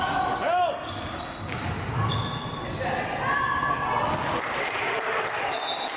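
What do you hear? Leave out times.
A basketball game on a hardwood court: the ball bouncing and knocking on the floor again and again, under steady shouting and chatter from players and spectators.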